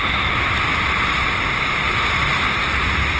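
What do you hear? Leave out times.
Wind rushing over the camera microphone of a rescuer slung on a long line beneath a flying helicopter, mixed with the helicopter's engine and rotor noise from above.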